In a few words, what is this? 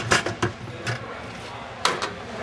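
dishwasher filter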